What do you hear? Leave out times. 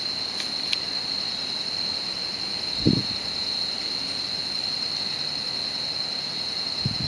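A steady, high-pitched insect trill, like crickets, runs throughout over a faint hiss.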